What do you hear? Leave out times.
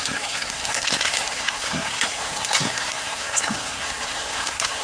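Eggs frying in hot oil on a large pan among fried Manila tamarind, onions and green chillies.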